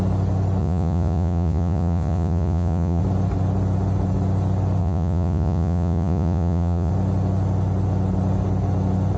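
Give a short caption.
2015 Audi RS5's 4.2-litre V8, breathing through JHM race headers, non-resonated downpipes and a 2.75-inch catback, cold-started.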